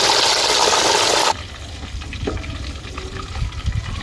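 Fish pieces deep-frying in hot oil in a karahi: a loud, steady sizzle that is cut off suddenly about one and a half seconds in. After that there is a much quieter background with a low rumble and a few faint knocks.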